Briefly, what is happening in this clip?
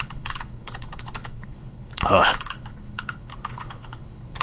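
Computer keyboard typing: runs of quick, faint key clicks in short bursts with pauses between them.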